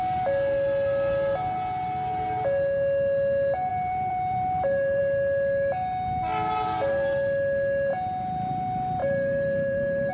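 Level-crossing warning alarm sounding a steady two-tone hi-lo pattern, each tone about a second long. Underneath, the low rumble of an approaching KAI diesel locomotive grows louder near the end.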